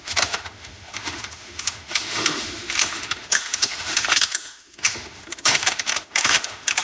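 Kitchen clatter: a bowl knocked down onto the counter with a brief ring, then a run of irregular clicks and knocks of dishes and kitchen items being handled, with a short pause about four and a half seconds in.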